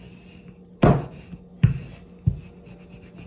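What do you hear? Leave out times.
Wooden rolling pin rolling out stiff cracker dough on a floured countertop: a soft rolling rub with dull knocks as the pin comes down or turns, about six in two groups of three. A faint steady hum runs underneath.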